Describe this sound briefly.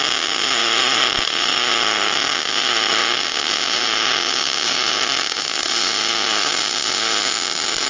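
MIG welding arc running ER316L stainless wire, crackling steadily in short-circuit transfer as it lays a fillet bead.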